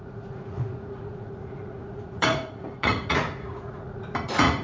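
Metal frying pan knocking and scraping on the gas stove's grate as it is tilted to spread the oil: a few sharp clanks about halfway through and a longer, louder one near the end, over a faint steady hum.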